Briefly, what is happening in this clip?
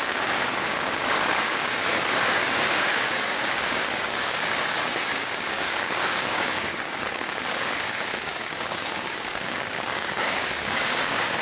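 Steady rain pattering on a tarp overhead, a dense even hiss of drops.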